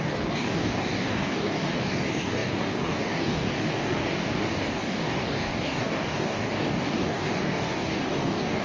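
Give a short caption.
Fast, clear mountain river rushing and splashing over boulders in rapids: a steady, full rush of water.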